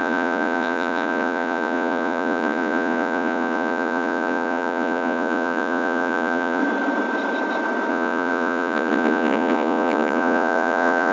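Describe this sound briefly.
Model train running along the layout track, heard from a camera riding in the train: a steady mechanical whir and rolling rumble of small wheels on the rails.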